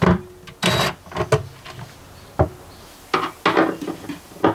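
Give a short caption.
Cordless drill/driver running in short bursts to drive screws for concealed cup hinges on a plywood cabinet, with a string of sharp clicks and knocks from the hinge hardware and the wood.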